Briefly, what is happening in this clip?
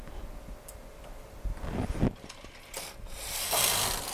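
Single-bed knitting machine carriage pushed along the needle bed to knit a row.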